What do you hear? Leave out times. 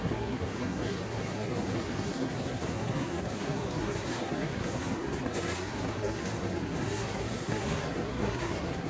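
Loaded freight train hopper cars rolling past close by: a steady rumble of steel wheels on the rails, with occasional clacks.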